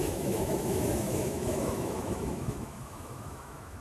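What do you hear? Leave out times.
Ocean surf on a sandy beach.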